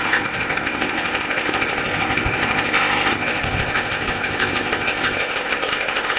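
Relays of the automatic antenna tuner in an Elecraft KPA1500 amplifier clicking rapidly and continuously during a tune cycle. The tuner is searching for a match for an antenna whose SWR has been thrown off by moisture, bringing it down from about 11:1 toward a match.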